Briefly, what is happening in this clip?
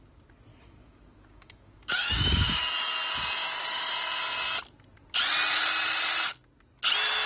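Milwaukee M18 Fuel 2853 impact driver's brushless motor run with no load in four separate trigger pulls: a high whine that climbs to speed at each start.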